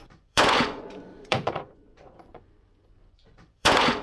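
Four shots from a Laugo Alien 9 mm semi-automatic pistol, fired as two pairs a little under three seconds apart. Each shot is a sharp crack with a short echoing tail.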